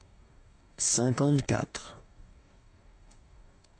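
A man's voice saying a French number word once, about a second in, then a couple of faint computer-mouse clicks near the end as the slide advances.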